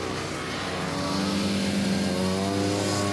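Vintage Skee-Horse snowmobile's two-stroke engine accelerating past, its pitch rising, then dropping sharply near the end as it goes by. Other vintage snowmobile engines run behind it.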